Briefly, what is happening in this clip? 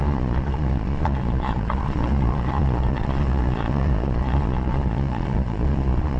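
Wind from a hang glider's flight buffeting a glider-mounted camera's microphone: a steady wind rush, heaviest in the low end, with no break.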